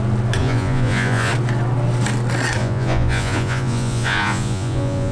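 Metal spatula scraping along a metal baking sheet as breaded baked fish pieces are pried up and flipped, in several separate scrapes.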